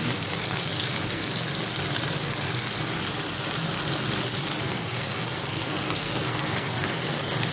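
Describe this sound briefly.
Pan of tomato and sardine sauce sizzling steadily on a gas stove as fresh spinach leaves are piled in and turned, with a few light ticks.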